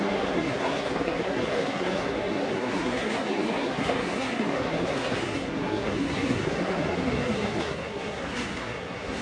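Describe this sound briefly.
A freight train of tank wagons, hauled by two electric locomotives, rolling past close by at speed. The wheels run loudly and steadily on the rails.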